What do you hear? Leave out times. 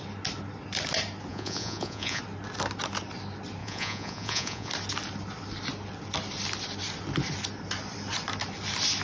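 Hands handling a ring binder and its paper sheets and clear plastic pockets: scattered small clicks and rustles.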